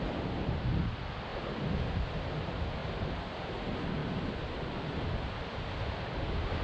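A large waterfall, with water falling about 100 m, heard close up: a steady, loud rush of falling water. Spray-driven wind buffets the microphone with an uneven low rumble.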